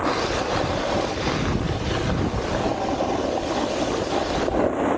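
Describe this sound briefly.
Steady scraping rush of a snowboard sliding over icy, hard-packed snow, mixed with wind blowing on the microphone.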